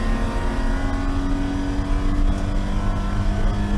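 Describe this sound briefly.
BMW E46 race car's inline-six engine accelerating hard, heard from inside the stripped cockpit.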